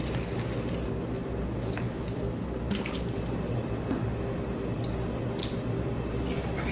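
Liquid dripping onto raw fish pieces in a stainless steel bowl as lemon juice and white vinegar are added, with a few sharp light clicks and taps over a steady low hum. The sound cuts off abruptly near the end.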